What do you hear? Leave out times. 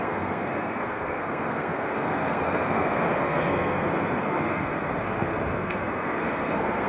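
Sea surf breaking against a rocky shore: a steady rush of waves.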